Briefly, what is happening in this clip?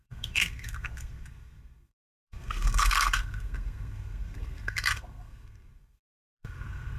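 Two hen's eggs being cracked by hand over a glass mixing bowl: a few short crunchy cracks of eggshell.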